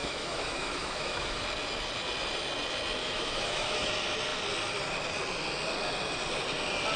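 Steady mechanical drone with faint whining tones.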